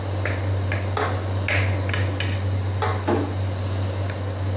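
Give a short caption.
Kitchen knife cutting through a soft steamed khaman dhokla and clicking against the plate beneath: a scattering of faint, sharp ticks with a few louder knocks, over a steady low hum.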